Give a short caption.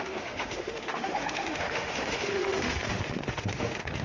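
A crowded flock of domestic pigeons feeding: cooing, with wings flapping and many small clicks and scuffles of pecking and feet on the straw floor.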